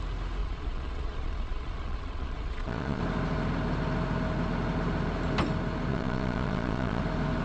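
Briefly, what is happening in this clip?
Heavy diesel engine idling steadily.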